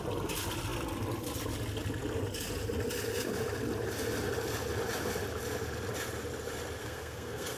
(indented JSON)
{
  "title": "La Louvière, Belgium - Lift for boat",
  "date": "2018-08-15 11:50:00",
  "description": "This is a lift for boats. It's working only with water and nothing with engines. Here, it's a walk around the lift, from the bottom to the top, a small boat is ascending the canal. The boat is called Ninenix and have no IMO number. Very windy day, bad weather and curious span effects because lifts are moving very huge quantities of moving water.",
  "latitude": "50.49",
  "longitude": "4.18",
  "altitude": "106",
  "timezone": "GMT+1"
}